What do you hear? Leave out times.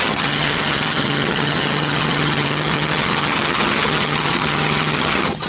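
Pratt & Whitney R-4360 Wasp Major 28-cylinder radial aircraft engine of a modified pulling tractor, running at high power under load as it drags the weight sled down the track.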